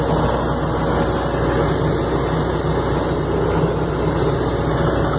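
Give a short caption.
Crawler-mounted anchor drilling rig's engine running steadily, a constant machine drone with no breaks.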